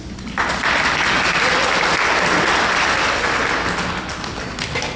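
Audience applauding. The clapping starts suddenly about half a second in and slowly dies away near the end.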